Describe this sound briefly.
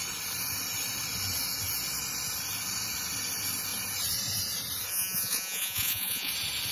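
Small oxy-gas jeweler's torch with a number 7 tip, its flame hissing steadily as it heats a sterling silver buckle for silver soldering. The hiss shifts a little in tone now and then.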